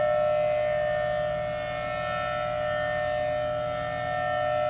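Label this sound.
warning siren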